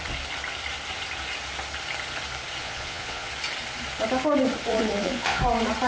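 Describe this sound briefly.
Onions sautéing in an aluminium pot on a gas stove, a steady sizzle as the water added to them cooks off.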